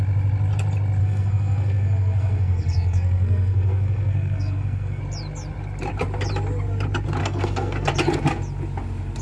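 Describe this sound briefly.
Volvo EC55B mini excavator's diesel engine running steadily under load while it digs wet mud; the engine note swells and eases as the hydraulics work.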